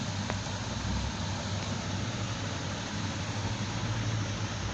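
Steady low machine hum with hiss, as of motors or machinery running, with a small tick about half a second in.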